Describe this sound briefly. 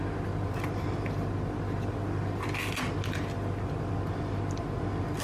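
Kitchen knife chopping Ferrero Rocher chocolates on a wooden cutting board.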